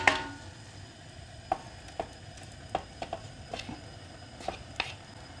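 A wooden spoon taps four times in quick succession against a stainless-steel saucepan, which rings briefly after each tap. Then come scattered light knocks and scrapes as mashed potato is tipped from a wooden bowl into the pan and worked with the spoon.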